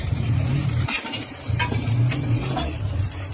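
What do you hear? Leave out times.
Steel wire spokes clinking and rattling against a motorcycle's chromed steel rim as they are pushed through its spoke holes, in scattered sharp clicks over a steady low hum.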